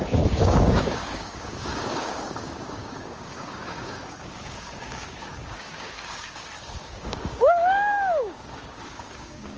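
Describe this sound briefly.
Wind buffeting the phone's microphone and a snowboard sliding and scraping over packed snow during a run downhill.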